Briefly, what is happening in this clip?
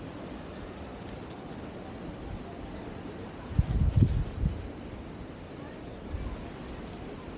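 Steady rushing of a mountain waterfall.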